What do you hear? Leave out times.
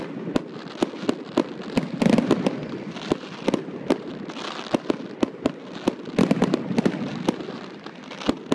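Aerial fireworks display: a rapid, continuous stream of sharp bangs and crackles from bursting shells.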